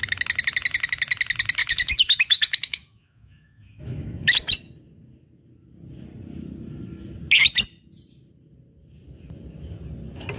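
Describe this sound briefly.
Lovebird giving its long 'ngekek' chatter.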